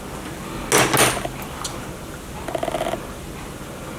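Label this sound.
click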